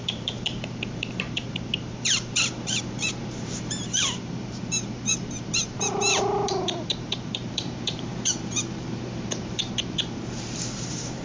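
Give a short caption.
Young Maltese puppies squeaking and whimpering.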